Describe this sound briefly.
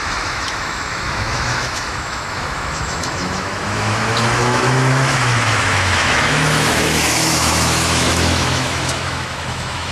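A car drives past on the street.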